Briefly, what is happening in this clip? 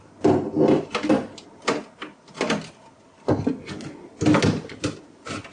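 Plastic front bezel of a small-form-factor HP desktop being fitted onto its steel case: a scattered series of clicks, scrapes and knocks.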